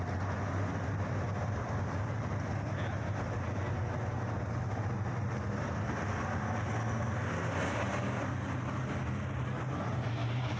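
A pack of dirt-track modified race cars' V8 engines running hard around the oval, a loud, steady, overlapping engine drone.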